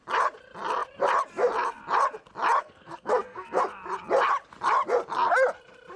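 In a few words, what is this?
dog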